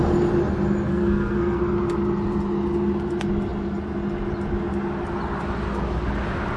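Road traffic passing close by on a highway: a vehicle's steady engine hum and tyre rumble, loudest at the start and slowly fading away. A couple of faint sharp clicks sound midway.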